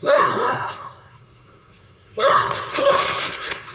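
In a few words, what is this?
dog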